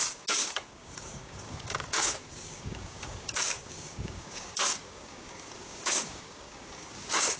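Pneumatic nail gun firing nails into a wooden frame: about eight sharp shots, roughly a second apart, two of them close together early on.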